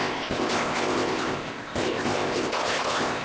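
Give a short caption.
Fireworks display fired close by: rapid, near-continuous volleys of bangs and crackling from aerial shells bursting overhead.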